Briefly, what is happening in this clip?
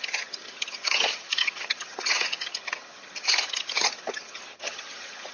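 Flat wooden stick scraping resin off tree bark in short, irregular scratching strokes.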